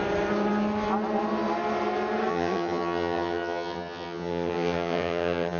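600cc supersport racing motorcycles running on the circuit. Several engines are heard at once as overlapping held tones that drift in pitch. The sound dips about three and a half seconds in and swells again.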